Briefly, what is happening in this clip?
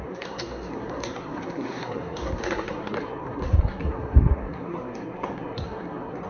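A person eating french fries close to a clip-on microphone: the paper fry box handled with small clicks and crinkles, and chewing.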